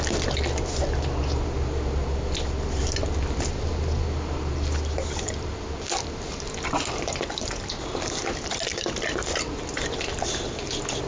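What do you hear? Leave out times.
Pit bull terrier mixes biting and chewing small dry food pieces taken from a hand: sharp, irregular crunches and teeth clicks, some of them much louder than the rest.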